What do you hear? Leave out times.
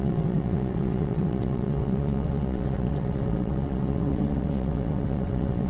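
Inside a regional train running into its terminus station: a steady engine and running hum with a few sharp clicks from the wheels over rail joints.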